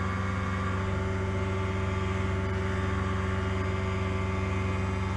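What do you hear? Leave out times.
Challenger ultralight's engine and propeller running steadily under power, a constant low drone with a noisy airflow haze above it, while the aircraft climbs away from the ground.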